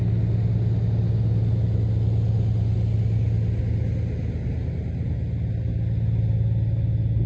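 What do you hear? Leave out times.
Semi-truck diesel engine idling steadily with an even, deep drone.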